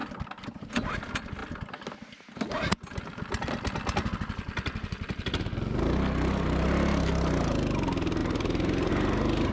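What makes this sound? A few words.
motorized snowboard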